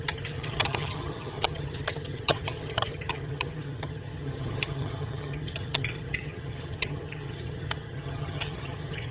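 A cat chewing on a small rodent it caught: irregular sharp crunches and clicks, several a second, over a steady low hum.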